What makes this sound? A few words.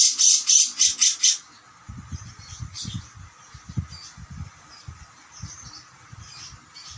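bulbul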